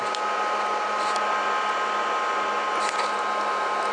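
Steady whir of cooling fans with a constant high whine, from an FM transmitter amplifier test bench running at more than 350 watts output. A few faint ticks near the start.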